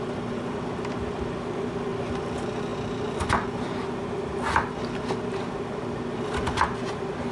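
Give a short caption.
Kitchen knife chopping peeled potatoes into cubes on a cutting board.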